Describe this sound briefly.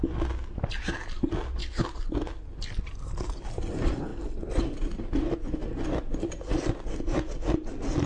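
Frozen matcha ice being bitten and chewed, a dense, continuous run of crunches and crackles.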